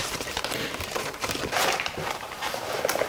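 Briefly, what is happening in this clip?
Close-up handling of a cardboard Nendoroid figure box and its clear plastic blister tray: taps, scrapes and clicks as the box flap is opened and the tray is slid out, with plastic crackling.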